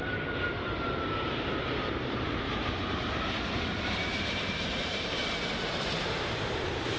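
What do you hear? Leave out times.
Airbus A380-841's four Rolls-Royce Trent 970 turbofan engines on final approach: a loud, steady jet roar.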